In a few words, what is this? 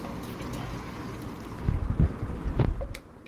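sizzling food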